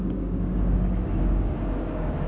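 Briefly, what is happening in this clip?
WCM wheel loader's Cummins diesel engine running steadily as the loader drives.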